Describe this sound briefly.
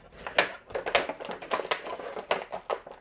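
Action-figure packaging being handled and opened: crinkling and rustling in several bursts, with sharp clicks and snaps and short pauses between.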